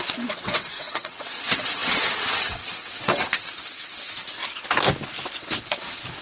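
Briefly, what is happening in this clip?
Plastic bags and tarp sheeting rustling and crinkling in irregular bursts as stored things are handled and shifted.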